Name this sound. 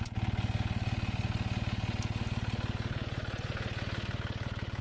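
tractor engine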